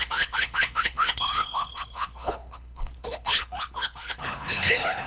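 A crowd laughing: many short, high bursts of laughter close together over a steady low hum.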